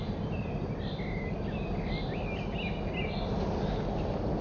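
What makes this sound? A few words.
birds, diesel train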